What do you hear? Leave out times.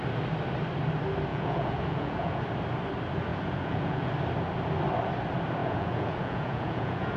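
Siemens Inspiro metro train running through a tunnel, heard from inside the driver's cab.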